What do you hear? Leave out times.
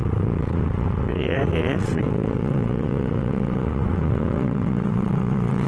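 Honda CG Fan 150's single-cylinder four-stroke engine running at steady high revs through an aftermarket Torbal Racing exhaust, heard from the rider's seat.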